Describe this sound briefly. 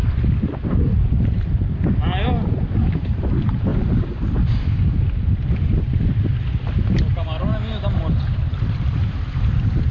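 Wind buffeting the microphone in a low, fluctuating rumble, with water slapping against the hull of a small open boat.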